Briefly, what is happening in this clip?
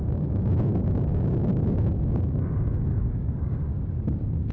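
Mount Etna's Voragine crater erupting in a lava fountain.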